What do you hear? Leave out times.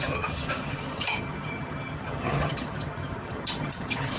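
Chopsticks and a spoon clicking against a bowl while noodles are eaten.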